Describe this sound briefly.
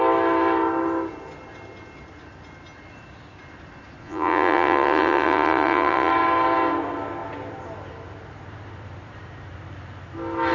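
An approaching Amtrak passenger train, led by P42DC locomotives, sounds its multi-chime horn in a series of long and short blasts, eight in all, with the rumble of its wheels on the rails beneath them.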